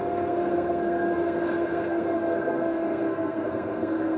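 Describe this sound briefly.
Steady running noise inside the passenger cabin of an Italo ETR 575 (Alstom AGV) high-speed train, with faint whining tones that slowly fall in pitch.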